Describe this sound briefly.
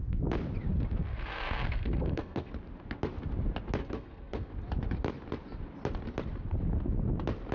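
Aerial fireworks display.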